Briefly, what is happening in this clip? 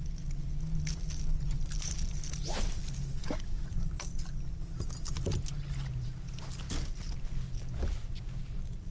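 Scattered metal clicks and rattles of a topwater lure's treble hooks and fishing tackle being handled while a small fish is unhooked, over a steady low rumble.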